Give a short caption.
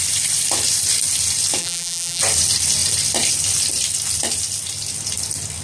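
Curry leaves and mustard seeds sizzling in hot oil in a metal kadai, stirred with a metal spatula.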